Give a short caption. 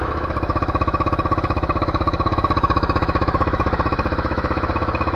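Lifan single-cylinder four-stroke engine, newly swapped into a 1980 Honda CT110 Trail 110, idling steadily.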